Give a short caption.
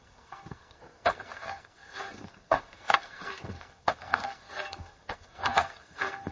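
Shovel blade scraping and chopping into the dirt floor of a pit.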